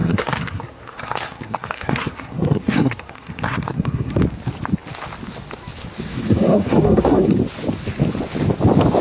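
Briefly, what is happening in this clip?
Footsteps through grass and gravel as someone walks around a parked pickup whose engine is off.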